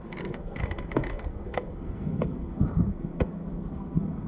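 Light mechanical clicking and rattling from a spinning reel being handled: a cluster of quick clicks in the first second and a half, then a few single ticks, over a low steady hum.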